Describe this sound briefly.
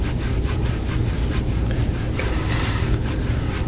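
Gua sha scraping tool drawn repeatedly over oiled skin on a man's back, a soft rubbing.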